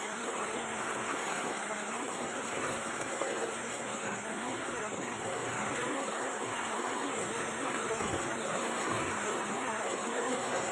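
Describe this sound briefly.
Fast-flowing muddy floodwater pouring across a road: a steady rushing noise that grows gradually a little louder.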